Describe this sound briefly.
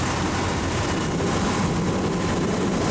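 Snowmobile engine running at speed over a rushing noise of wind and snow.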